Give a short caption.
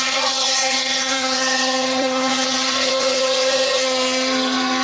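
Engines of several radio-controlled model warplanes flying at once, a steady buzz of overlapping tones that each slowly rise and fall in pitch as the planes pass.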